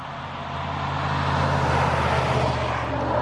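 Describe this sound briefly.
A motor vehicle passing by.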